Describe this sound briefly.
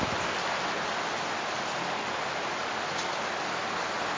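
Very heavy rain falling steadily onto wet concrete rooftops, an even, unbroken rush of noise.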